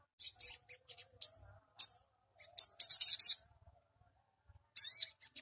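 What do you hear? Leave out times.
Sunbird singing: bursts of very rapid, very high, buzzy trills.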